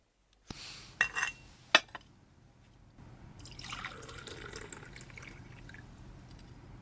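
Glass clinking a few times, then water poured from a glass pitcher into a drinking glass, a steady splashing trickle from about three seconds in.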